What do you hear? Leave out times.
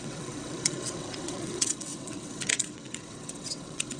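Clear plastic model-kit runner rattling in the hands, with several sharp clicks of side cutters snipping parts off it.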